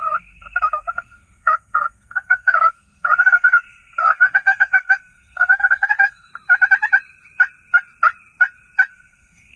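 Wild turkey calling: repeated runs of quick, rattling notes like gobbling, then a few single, evenly spaced notes near the end.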